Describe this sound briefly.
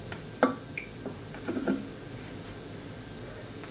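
Scattered small clicks and taps of a plastic fluid bottle and a master cylinder reservoir being handled while the clutch reservoir is topped up.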